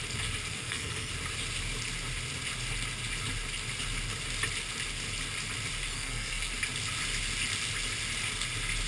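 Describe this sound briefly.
Steady rain, with many small drops ticking close by over a low, steady rumble.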